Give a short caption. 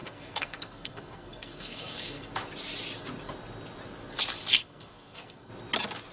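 A sheet of drawing paper being slid and shifted across a desk, giving several rustling swishes, with a few light clicks and taps of drawing tools being handled.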